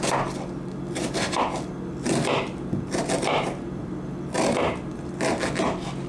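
Kitchen knife slicing an onion on a wooden cutting board: about a dozen sharp knocks of the blade against the board, unevenly spaced, sometimes in quick pairs.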